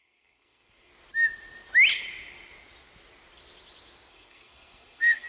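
Northern bobwhite quail whistling its two-note 'bob-white' call twice, about four seconds apart: a short level note, then a sharply rising whistle that rings on briefly.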